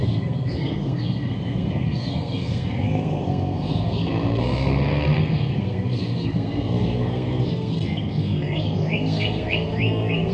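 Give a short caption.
Small songbirds singing.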